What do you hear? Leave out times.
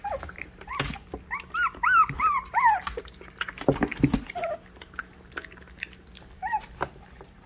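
Young puppies whimpering in short, high rising-and-falling whines.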